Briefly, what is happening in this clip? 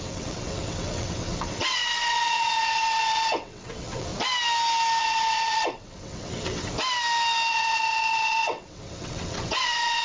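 Pneumatic drill-driver on an air hose spinning out screws in short bursts.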